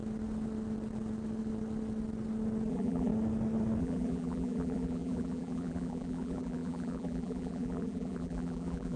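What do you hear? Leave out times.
Suzuki GSX-R1000R's inline-four engine running at steady highway speed.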